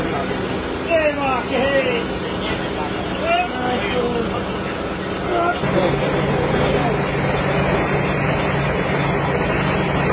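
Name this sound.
engine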